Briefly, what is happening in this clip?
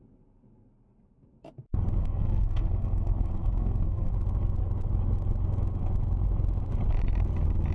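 A car driving, heard from inside through a dash cam's microphone.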